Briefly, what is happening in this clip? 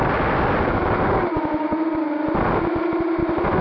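A 250-size FPV racing quadcopter's brushless motors and propellers whining, heard from on board, the pitch dipping and rising with the throttle.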